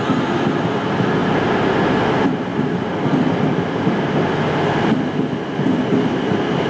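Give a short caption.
South West Trains Class 444 Desiro electric multiple unit pulling out and accelerating past, with its electric traction whine mixed with wheel-on-rail running noise.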